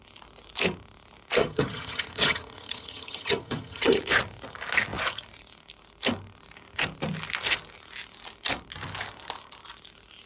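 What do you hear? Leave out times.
Glossy slime being stretched, poked and squeezed by hand, giving scattered sharp clicks and pops as trapped air bubbles burst, in clusters with short quiet gaps.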